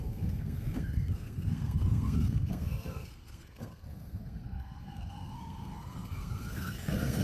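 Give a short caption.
Traxxas E-Maxx RC monster truck driving on dirt, its 6-pole 1900kv brushless motor on a 4-cell pack whining up and down in pitch with the throttle, over a low rumble.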